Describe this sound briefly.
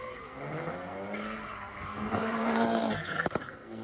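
High-powered V8 cars doing burnouts and donuts: engines revved hard in repeated rising and falling swings, with tires squealing as they spin.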